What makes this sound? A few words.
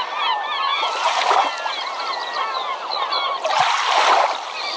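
birds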